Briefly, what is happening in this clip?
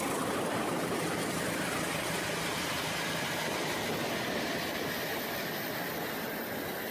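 Rail King remote-control toy train running on its plastic track, the motor and wheels giving a steady running clatter.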